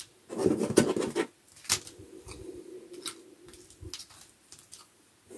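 Small acrylic diamond-painting earring charms clicking against each other and the tabletop as they are handled, with a light rustle of plastic packaging. The busiest clatter comes about a second in, then a few fainter clicks follow.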